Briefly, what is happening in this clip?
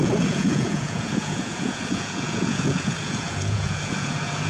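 Kubota L4018 tractor's diesel engine running steadily as it pulls a rear rotary implement through dried corn stalks.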